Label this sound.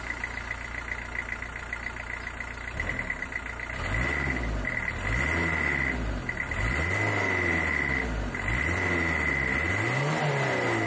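car engine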